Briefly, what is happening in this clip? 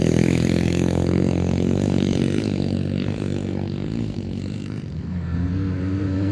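Off-road dirt bike engines revving hard on a dirt course, the engine pitch rising and falling repeatedly with the throttle as the bikes ride past.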